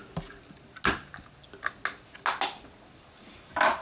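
A few light taps and knocks of craft supplies being handled and set down on a tabletop cutting mat, among them a plastic ribbon spool. The slightly longer knock comes near the end.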